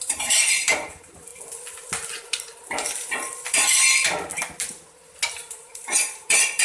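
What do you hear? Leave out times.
A flat spatula scraping and clinking on a tawa as fried small fish are scooped off it. Irregular metallic clatters run throughout as the fish go into a steel bowl.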